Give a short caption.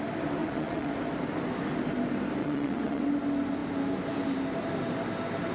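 Munich S-Bahn class 423 electric multiple unit running along the platform: a steady rumble of wheels on rail, with a few held humming tones over it.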